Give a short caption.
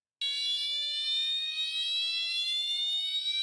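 Siemens UMMT-MCS multi-tone fire alarm horn strobe sounding its slow whoop tone.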